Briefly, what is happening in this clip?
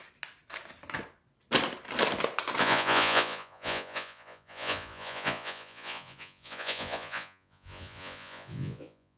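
Thin plastic shopping bag crinkling and rustling as packaged snacks are pulled out of it and set on a table, in irregular bursts with short pauses.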